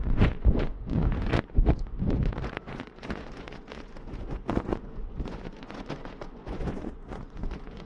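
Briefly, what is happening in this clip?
Close-up ASMR rustling and rubbing on the microphone.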